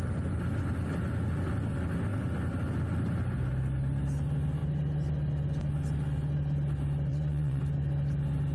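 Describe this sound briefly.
Rotax 915 iS engine of an Argon gyrocopter running steadily at low power while it taxis over grass, heard inside the cockpit.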